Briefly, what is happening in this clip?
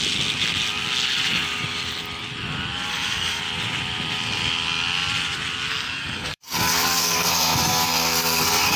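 Brush cutter engine running steadily as it cuts rice stalks, its pitch wavering slightly up and down.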